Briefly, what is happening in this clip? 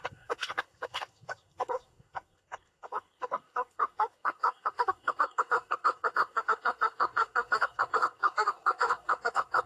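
Chukar partridge calling. It starts with scattered, uneven notes.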